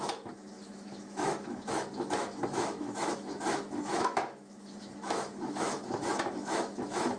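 A carrot being grated by hand on the metal grating blade of a plastic slicer-grater with a catch box. Rhythmic rasping strokes come about two to three a second, with short pauses about half a second in and about four and a half seconds in.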